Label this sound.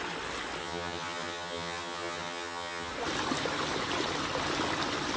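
waterfall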